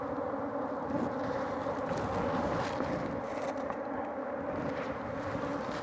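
Honey bees from an opened hive buzzing all around: a dense, steady hum.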